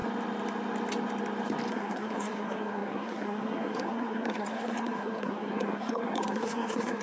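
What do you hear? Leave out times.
Small screwdriver and hard plastic RC car parts being handled while a sway bar is fitted: a few soft clicks over a steady low hum.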